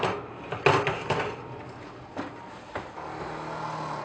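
Metal clatter and knocks of a cake tube pan and oven racks being handled in a wall oven, several sharp knocks in the first second and a half and a couple of lighter ones later. A low steady hum starts about three seconds in.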